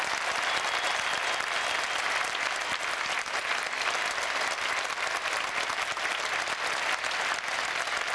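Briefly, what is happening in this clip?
A large crowd applauding steadily, a dense, unbroken clapping.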